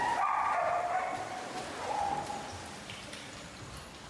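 Dogs barking, loudest in the first second with another bark about two seconds in, over water splashing as dogs swim and wade in a pool.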